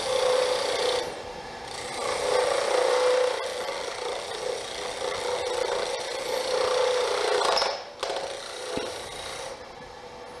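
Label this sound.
wood lathe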